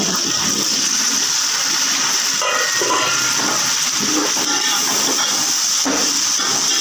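Chopped tomatoes hitting hot oil in a steel pot of browned onions and chicken pieces, sizzling loudly and steadily while they are stirred with a steel ladle.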